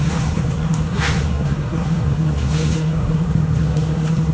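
Rat rod pickup's engine idling steadily with a low, even hum. A few light clicks or knocks come about a second in, around three seconds, and near the end.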